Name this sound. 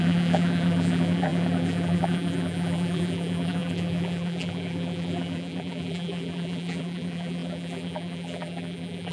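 engine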